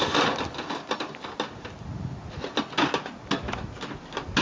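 Sheet-metal storm collar band being worked around a metal chimney pipe as its tab is pushed through the slot and pulled tight. A short scraping rasp at the start, then scattered sharp metallic clicks, the loudest just before the end.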